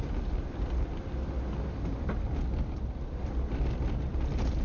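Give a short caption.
Suzuki Jimny 4x4 driving along a rutted dirt road, heard from inside the cab: a steady low rumble of engine and tyres on the unpaved surface.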